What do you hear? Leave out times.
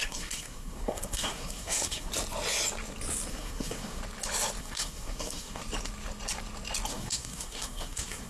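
Close-miked ASMR eating sounds of soft fish being bitten and chewed, with many short mouth clicks and smacks spread irregularly throughout.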